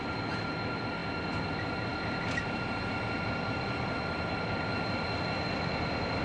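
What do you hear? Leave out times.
Two Pacific National 81 class diesel-electric locomotives, each with an EMD two-stroke V16 engine, run past.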